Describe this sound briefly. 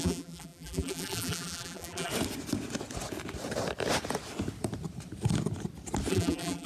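Plastic food-storage container's snap-on lid being worked loose by hand and pulled off: crinkling, scraping and clicking of plastic.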